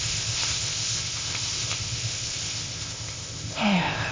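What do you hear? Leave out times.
Pheasant breast goujons sizzling in hot fat in a cast-iron skillet: a steady frying hiss.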